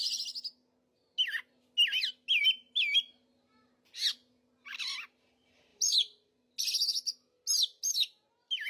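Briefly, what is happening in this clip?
Oriental magpie-robin (Copsychus saularis) singing.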